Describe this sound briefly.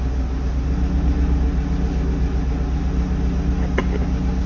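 An engine running at a steady idle: an even low rumble that holds the same pitch throughout.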